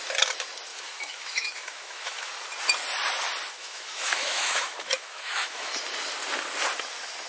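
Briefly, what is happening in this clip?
Camp cookware being handled while coffee is prepared.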